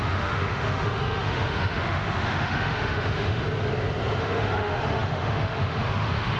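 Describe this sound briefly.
Twin General Electric CF34 turbofan engines of an Embraer 170 airliner running as it rolls out along the runway after landing. A steady jet rumble with a faint steady whine in it, slowly swelling and fading in the mid range.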